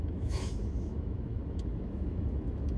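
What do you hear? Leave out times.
Steady low engine and road rumble heard from inside a moving truck.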